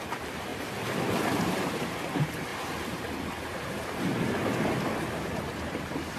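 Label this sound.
sea waves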